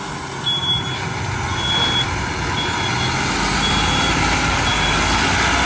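Fire truck's backup alarm beeping about once a second, the beeps growing fainter, as the American LaFrance Eagle tower ladder truck reverses; its engine rumble grows louder near the end as the cab draws close.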